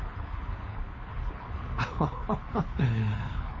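A man laughing briefly, a few falling chuckles about two seconds in, over a steady low background rumble.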